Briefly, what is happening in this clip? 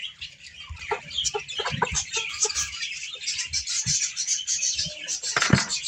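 Caged birds chirping rapidly and continuously in a high register, with a few knocks from a wire cage and its plastic base being handled.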